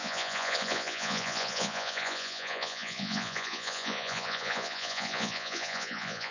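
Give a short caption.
Vegetable curry (santula) simmering in a pan, a faint steady hiss thick with tiny bubbling pops.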